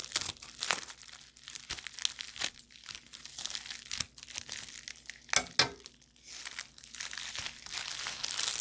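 Thin plastic packaging crinkling and rustling as it is handled and opened by hand, in irregular crackles, with a louder crackle about five and a half seconds in.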